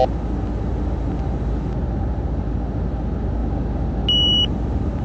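Steady cockpit noise of a Gulfstream G200 jet on approach. A lower steady tone cuts off just after the start, and from about four seconds in a high-pitched beep sounds about once a second. This beeping is the aircraft's aural cue that the pitch trim is moving, since the plane has no trim wheel.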